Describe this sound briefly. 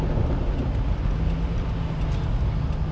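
A car driving on a wet, slushy road, heard from inside the cabin: steady engine and tyre rumble, with a low engine hum that swells and fades. A few sharp knocks stand out.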